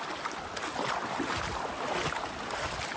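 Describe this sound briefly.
River water flowing steadily.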